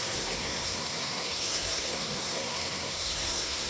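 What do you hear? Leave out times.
A power tool running, with a loud, steady rushing noise over a faint motor whine.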